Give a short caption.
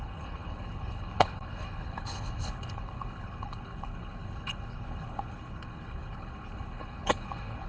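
Peach-faced lovebird pecking at a seed-filled knit toy and moving on a wire cage top: scattered sharp clicks and taps.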